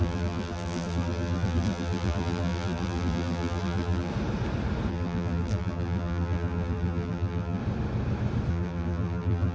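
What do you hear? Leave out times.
Car cabin noise while driving.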